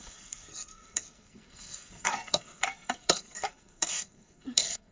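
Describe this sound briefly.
Small fish sizzling steadily in hot oil in a wok.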